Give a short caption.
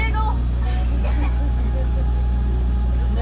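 Wind and water rushing across the microphone.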